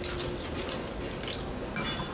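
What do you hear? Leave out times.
Cutlery clinking against dishes during a meal: a few light clinks.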